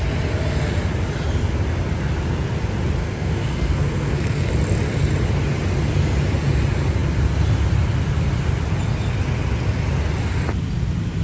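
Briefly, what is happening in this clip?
Steady outdoor city ambience.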